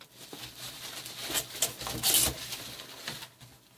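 Plastic wrapping and bubble wrap crinkling and rustling as packed parts are handled in a cardboard box, with the loudest rustles about one and a half to two and a half seconds in.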